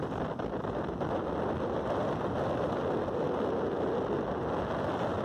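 Steady rushing wind and road noise from a moving vehicle, with wind buffeting the microphone.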